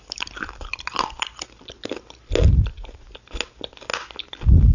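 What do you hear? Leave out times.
Close-miked crunching and chewing of chaat papdi, the crisp fried wafers crackling sharply.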